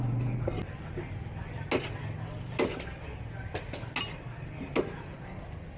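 Heavy cleaver chopping buffalo trotters on a wooden block: four loud, sharp chops less than a second or so apart through the middle, with a few lighter taps between. A steady low hum in the first second stops short.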